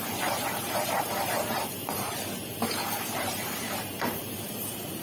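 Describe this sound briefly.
Flour and butter frying in a non-stick pan, bubbling and sizzling as it toasts, while a wooden spoon stirs it, scraping and giving irregular sharp taps against the pan.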